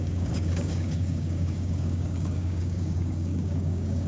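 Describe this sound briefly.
A vehicle's engine drones steadily, heard from inside the cab while driving.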